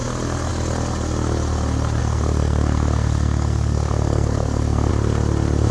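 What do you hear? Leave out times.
A loud, steady, mechanical-sounding low drone with a rushing hiss over it, holding level throughout.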